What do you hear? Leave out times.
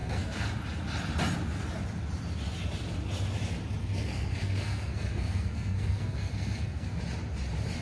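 Union Pacific double-stack intermodal freight train rolling past: a steady rumble of steel wheels on the rails.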